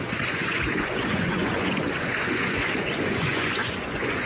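Fast river current rushing and rippling past the bank, with wind rumbling on the microphone.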